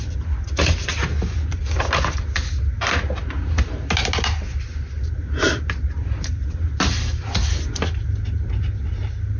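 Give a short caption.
Keys of a retro desktop calculator with round typewriter-style keys being pressed: a long run of irregular, sharp clicks as a column of figures is added up.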